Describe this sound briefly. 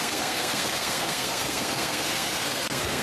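Small waterfall splashing down onto rocks, a steady unbroken rush of falling water.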